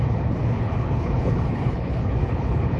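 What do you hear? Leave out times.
Seibu 2000 series electric train running, heard from inside the driver's cab: a steady rumble of wheels on rails that grows gradually louder as the train gathers speed.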